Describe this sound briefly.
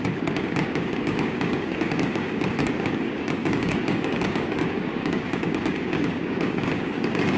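Fireworks finale.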